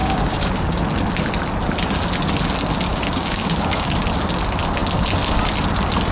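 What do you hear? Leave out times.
Ice water overflowing the rim of a wheelie bin and splattering onto the paving below, a steady rain-like patter, as a person sits down in the filled bin and pushes the water out.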